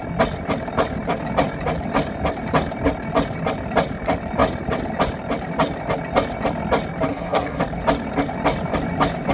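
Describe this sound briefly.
Steam ploughing engine running steadily, its exhaust and motion making a rapid, even beat that goes on without a break.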